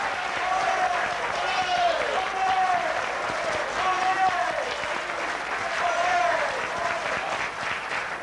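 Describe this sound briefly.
An audience applauding in a hall, with voices calling out over the clapping.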